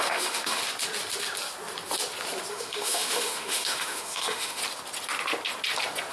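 Newspaper rustling and crackling in short, irregular bursts.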